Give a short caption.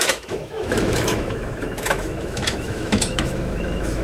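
Car engine and road noise heard from inside the cabin of a car driving along a lane.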